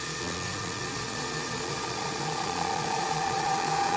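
Nespresso Vertuo coffee machine running its brew cycle: a steady, pulsing mechanical hum, with a higher whine that comes in and grows stronger about two seconds in.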